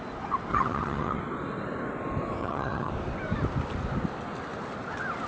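Surf washing in steadily onto a sandy beach, with short distant shouts and squeals of people scattered through it, a couple of sharper ones about half a second in.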